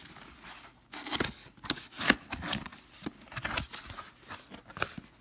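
Cardboard box being handled and its flaps pulled open: irregular scraping, rustling and sharp cardboard knocks, the loudest about one and two seconds in.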